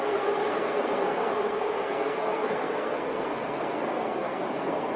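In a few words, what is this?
subway train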